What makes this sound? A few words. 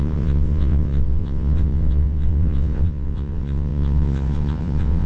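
car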